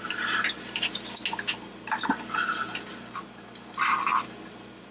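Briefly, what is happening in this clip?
Flashlight parts and an LED board being handled and fitted together.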